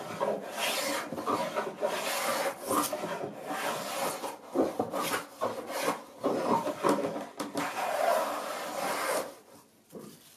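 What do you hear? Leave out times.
Vintage Bailey No. 8 jointer plane with a Veritas O1 blade set for a heavy cut, planing the edge of a board: a run of cutting strokes, each a hiss of wood as thick shavings peel off.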